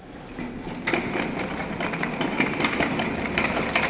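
Wheeled monitor stand being rolled across a concrete floor. Its casters make a steady rattle full of small clicks, starting about half a second in.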